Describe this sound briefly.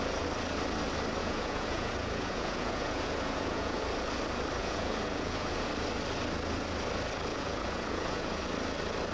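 Twin-turbine H135 (EC135) air rescue helicopter running on its pad with the main rotor turning, a loud, steady turbine whine and rotor noise as it readies for take-off.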